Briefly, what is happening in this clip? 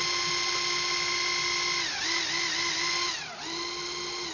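Sinclair C5's electric drive motor running with a steady high whine. Its pitch dips briefly several times as the brakes are tried.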